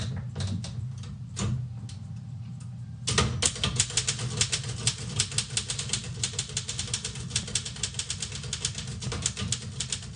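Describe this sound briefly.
Antique Royal manual typewriter being typed on.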